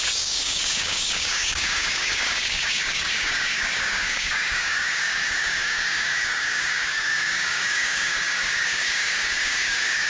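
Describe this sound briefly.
Snowmobile riding at speed: a steady rushing hiss of wind over the microphone mixed with the machine's running noise and a constant high whine.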